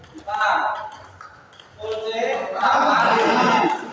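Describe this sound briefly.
Voices talking in a hall, with the light clicks of a table tennis ball on paddle and table.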